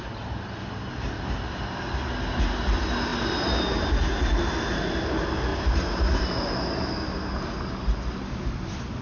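A TTC Flexity Outlook low-floor streetcar passing close by: the rumble of its steel wheels on the rails grows louder, peaks about three and a half to six and a half seconds in with several low thumps, then eases as it goes by. Faint, thin, high ringing tones from the wheels sound over the rumble.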